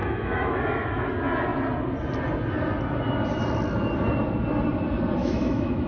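A jet airliner passing low overhead: a loud, steady rumble with a high whine that slowly falls in pitch.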